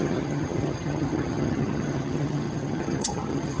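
Glass passenger lift's car arriving in its shaft after being called: a steady mechanical running hum, with one short sharp click about three seconds in.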